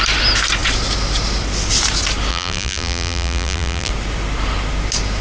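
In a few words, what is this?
desk handling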